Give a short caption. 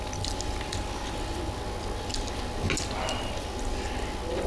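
Eating sounds: chewing, and fingers mixing rice with gravy.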